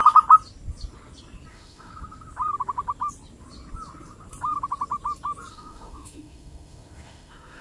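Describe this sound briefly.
Zebra dove (perkutut) cooing: short trilled phrases of rapid staccato notes, three of them loud and several fainter ones in between.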